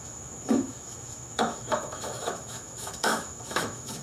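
Plastic knocks and clicks from an oil funnel being lifted out of the engine's oil filler neck and the plastic oil filler cap being handled and fitted back on, about half a dozen separate light knocks.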